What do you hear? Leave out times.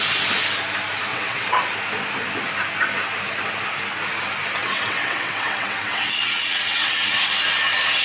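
Horizontal feed mixer and screw conveyor running on test with a steady motor hum, as feed mash is poured from a sack into the hopper with a hissing rush.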